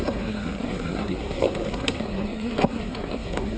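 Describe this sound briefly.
Four-wheel drive engine running at low revs as the vehicle crawls over loose rocks, heard close to the front wheel.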